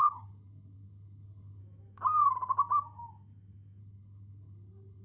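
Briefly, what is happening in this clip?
Zebra dove (perkutut) cooing.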